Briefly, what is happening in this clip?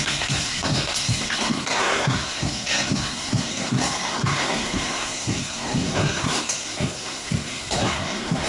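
Charoli (chironji) seeds sizzling as they fry in ghee in a metal kadai on a low flame, with a steady hiss. A perforated metal spatula scrapes and clicks against the pan as they are stirred.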